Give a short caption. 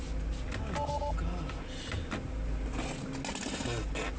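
Car sounds.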